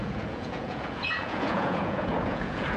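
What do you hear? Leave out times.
Cargo ship launched sideways into the water: a steady rumble and rush as the hull slides off the ways and plunges in, throwing up spray, with a few short sharp cracks on top.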